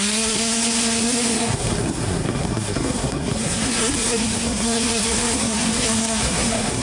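Drone motors and propellers humming steadily, heard from the drone's own onboard camera, with wind rushing over the microphone. The pitch dips briefly just after the start, and the hum wavers for a second or so from about one and a half seconds in before settling again.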